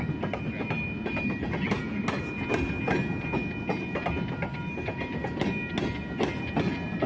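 Freight train of covered hopper cars rolling past close by, its wheels rumbling and clicking irregularly over the rail joints, with a thin steady high tone above the rumble.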